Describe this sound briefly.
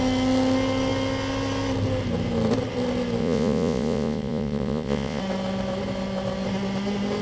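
Lexus IS-R race car's engine heard from inside the cockpit at racing speed, its pitch climbing under throttle and stepping down or falling away repeatedly through gear changes and braking for corners.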